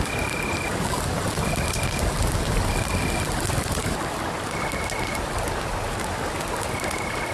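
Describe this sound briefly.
Wood campfire crackling with sharp irregular pops.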